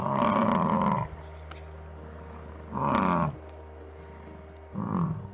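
Highland cow mooing three times, the first call the longest and the later ones shorter, over a steady low hum.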